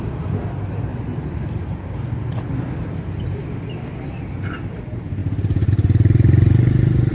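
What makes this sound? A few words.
vehicle engine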